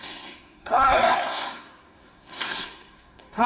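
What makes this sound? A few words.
voice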